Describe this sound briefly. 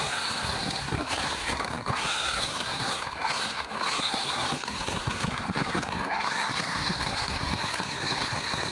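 Electric drivetrain of a WLtoys A959 1:18 RC buggy whining at high speed.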